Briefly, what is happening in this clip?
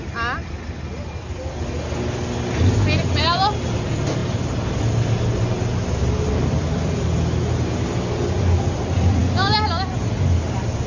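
Soft-serve ice cream machine's electric motor running with a steady low hum that swells louder several times as the soft-serve is drawn.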